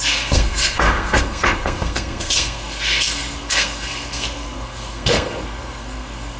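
Clunks and knocks of a mounted tire and wheel being lifted off a tire changer's turntable and handled: a cluster of hard knocks about half a second in, softer scuffs, then one more clunk later on.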